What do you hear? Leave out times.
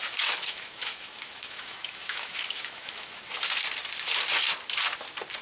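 Puppies scuffling about on bedding: irregular scratchy rustles of fabric and paper and light clicks of claws.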